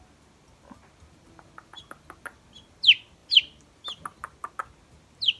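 Silkie chicks peeping: a few short, falling chirps, the loudest about three seconds in, with faint scattered clicks.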